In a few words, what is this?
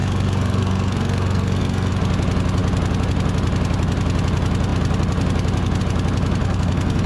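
lawn mower engine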